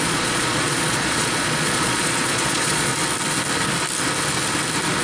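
Steady hiss from a 20-watt MOPA fiber laser marker at work, its beam marking a quartz-and-epoxy composite stone, with a small tick about four seconds in.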